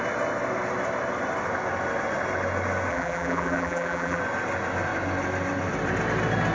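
Diesel locomotives at the head of a freight train passing close by, their engines running steadily. The low rumble grows louder and deeper about five and a half seconds in, as another locomotive comes alongside.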